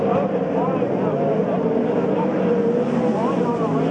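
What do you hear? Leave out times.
A pack of winged sprint cars racing on a dirt oval, several V8 engines running at once and overlapping, their pitch rising and falling as they throttle through the turns.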